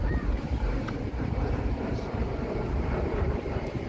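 Wind buffeting the microphone as a loud, uneven low rumble over open-air ambience, with a couple of short bird chirps at the very start.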